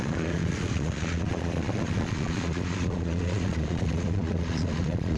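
Steady wind rushing over the microphone of a moving motorcycle, with a dense low rumble of the ride underneath.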